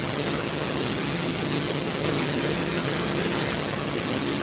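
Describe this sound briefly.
Steady rushing of a river flowing over rocky rapids.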